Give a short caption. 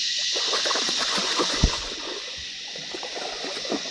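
Water splashing and sloshing as a hooked trevally is fought up to the boat.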